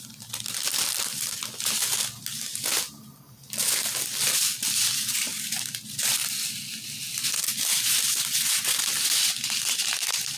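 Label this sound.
plastic packaging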